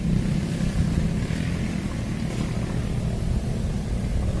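Wind buffeting the microphone: a steady, gusty low rumble.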